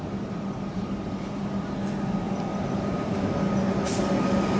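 Comeng electric suburban train arriving at the platform, growing steadily louder as it comes in, with a steady high whine over a low hum and rumble. A short sharp noise about four seconds in.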